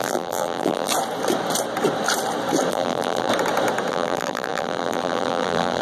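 Turkey baster working in a plastic gallon jug of water, squirting and bubbling the water to mix in pH down and oxygenate it, with irregular clicks and knocks from the baster against the jug.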